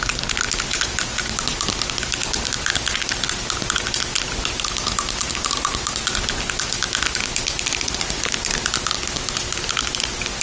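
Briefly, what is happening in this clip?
Long acrylic fingernails tapping on front teeth: a rapid, uneven stream of small clicks.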